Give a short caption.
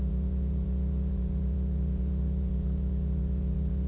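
Steady low electrical hum, a stack of unchanging tones that runs unbroken with no other clear event.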